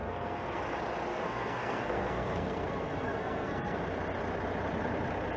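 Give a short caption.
Cummins ISX15 inline-six diesel in an International ProStar idling steadily, settled back down after finishing a full DPF regeneration.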